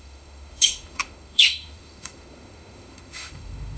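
Baby macaque giving two short, high-pitched squeaks while sucking milk from a bottle, the second dipping slightly in pitch, with a few faint clicks between.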